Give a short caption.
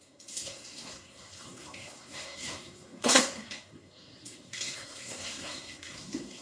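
Stainless-steel dishes being washed by hand at a kitchen sink: utensils clinking and clattering against each other under water running from the tap.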